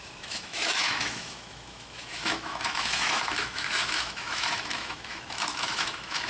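Bible pages turned by hand: a series of soft, irregular papery rustles and crinkles as the thin pages are leafed through to find a passage.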